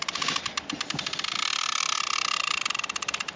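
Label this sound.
fishing reel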